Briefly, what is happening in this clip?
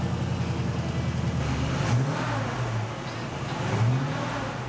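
1974 Jeep Cherokee's engine running through its new Magnaflow exhaust.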